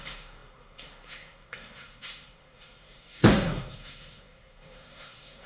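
A large stretched canvas being handled on a plastic-sheeted floor: light shuffling and rustling, then one loud, hollow thud about three seconds in as the canvas's edge is set down on the floor.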